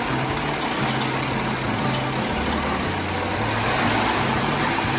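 John Deere 4020 tractor's six-cylinder engine running steadily at idle.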